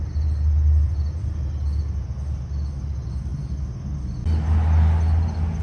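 Crickets chirping faintly in an even, repeating rhythm over a steady low rumble; a rustling sets in about four and a half seconds in.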